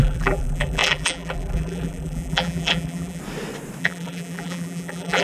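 A dull thump, then irregular sharp metal clicks and clinks from the lower mounting hardware of a rear shock absorber (bolt, washer and nut) being handled and fitted by a gloved hand.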